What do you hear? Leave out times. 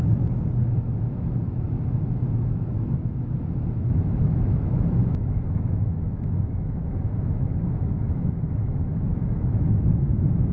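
Steady low rumble of an Airbus A330's engines and airflow heard inside the passenger cabin during the descent on approach. The higher hiss drops away and comes back abruptly a few times.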